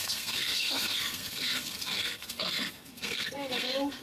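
A metal spoon scraping coconut meat from the inside of a hard coconut shell, in repeated rasping strokes about two a second, with bits of grated coconut falling into a plastic bowl.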